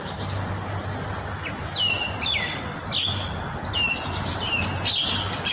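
Wild starlings (jalak) calling: a run of short, sharp chirps, each sliding downward in pitch. They start about two seconds in and come louder and closer together toward the end.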